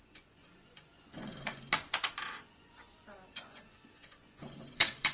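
A small projectile clacking against a wooden tabletop basketball hoop toy in two bursts. About two seconds in there is one sharp clack followed by two lighter ones; about five seconds in there is a sharp clack followed by a quick rattle of smaller ones as it bounces.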